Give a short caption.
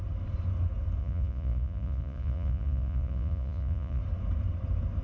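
Cessna 172's piston engine and propeller running steadily, heard from inside the cockpit as a loud, even drone.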